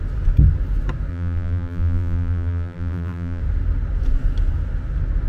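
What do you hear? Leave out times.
Light clicks and taps of small parts and a screwdriver being handled during actuator assembly.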